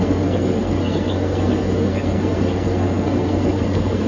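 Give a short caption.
Chickens chirping and peeping now and then over a steady low hum.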